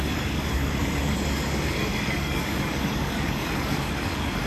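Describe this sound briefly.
Stainless-steel passenger carriages of the Southern Aurora heritage train rolling slowly past: a steady low rumble of wheels on rails.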